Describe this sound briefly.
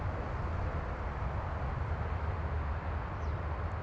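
Steady wind, with a low rumble of gusts buffeting the microphone.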